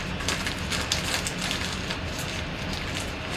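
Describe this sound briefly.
A yellow padded mailer being opened by hand and paper and cards pulled out of it: crinkling and rustling with scattered sharp clicks and crackles, over a low steady hum.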